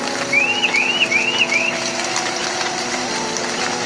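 A soft ambient backing bed of steady, overlapping drone tones over a faint hiss. A bird chirps four times in quick succession between about half a second and two seconds in.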